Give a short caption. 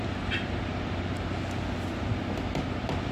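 A steady low background hum.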